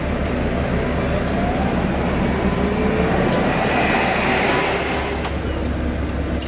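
Forklift engine running steadily, its pitch rising briefly about three seconds in, with scattered light clicks.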